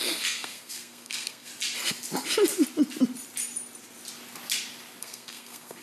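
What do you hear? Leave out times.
Two dogs running and scrabbling around furniture, their paws padding and skidding in scattered short rustles.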